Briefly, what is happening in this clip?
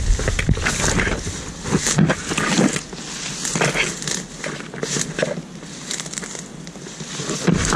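Tall weeds and nettles rustling and crackling as someone pushes through them on foot, trampling dry stems underfoot while leaves and stalks brush close past the microphone in a run of irregular swishes and snaps.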